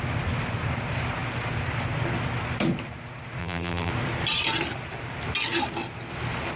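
Pork menudo simmering with a steady hiss in an open pressure-cooker pot. From about two and a half seconds in, a spoon clinks and scrapes against the metal pot several times as the stew is stirred.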